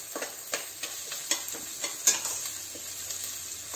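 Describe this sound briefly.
Chopped onions and ginger-garlic paste sizzling in butter in a stainless steel kadhai, while a spatula scrapes and clinks against the pan at irregular intervals as they are stirred.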